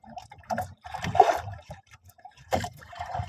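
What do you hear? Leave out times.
Sea water lapping and splashing against the side of a small boat, coming in irregular bursts with quieter stretches between.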